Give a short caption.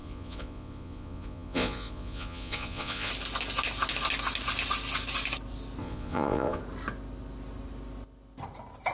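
Chopsticks whisking natto in a ceramic bowl.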